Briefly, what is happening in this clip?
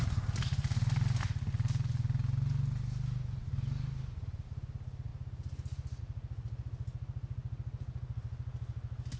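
Single-cylinder four-stroke off-road engine idling.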